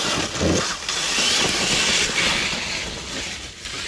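Traxxas TRX-4 RC crawler driving across a pine-needle forest floor, its tyres scrabbling and spinning through dry needles and leaves as the locked rear end slides. A low thump comes a little under a second in, and the rustle is strongest around two seconds in.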